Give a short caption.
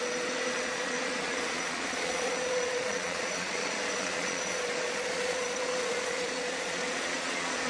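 Hoover Power Scrub Deluxe carpet cleaner running on a hard floor with its hard-floor adapter fitted: the suction motor and spin-scrub brushes give a loud, steady rushing sound with a high whine.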